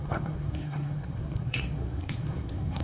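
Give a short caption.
A person chewing food close to the microphone, with irregular wet mouth clicks and smacks, over a steady low hum.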